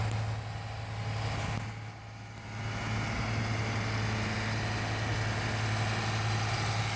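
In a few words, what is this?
motor grader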